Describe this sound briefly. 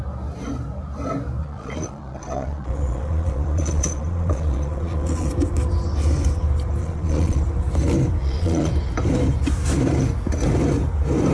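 Open 236cc Tillotson engine turned over by hand.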